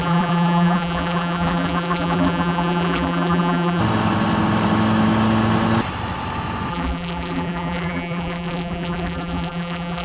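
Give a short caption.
Fire engine's engine running steadily to drive its water pump while a hose is in use, with a steady humming tone.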